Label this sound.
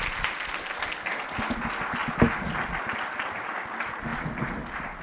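audience applause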